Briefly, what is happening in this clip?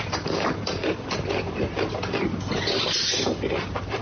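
Close-miked eating sounds: wet chewing and lip-smacking.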